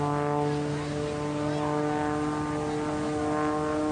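Small aerobatic airplanes flying overhead: a steady engine-and-propeller drone whose pitch slowly drifts upward.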